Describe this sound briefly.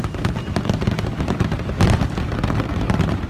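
Fireworks display: a dense barrage of aerial shells bursting, many rapid overlapping bangs with no pause between them.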